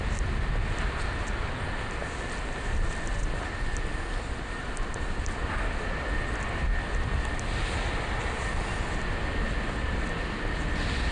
台北市中山區圓山里 - Walking across the different streets
Walking across the different streets, Environmental sounds, Traffic Sound, Motorcycle Sound, Pedestrian, Clammy cloudy, Binaural recordings, Zoom H4n+ Soundman OKM II